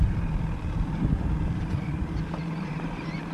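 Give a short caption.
Motorboat engine running with a steady hum.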